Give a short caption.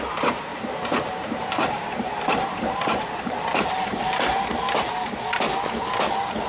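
HP Photosmart 7520 all-in-one printer's paper-handling mechanism running.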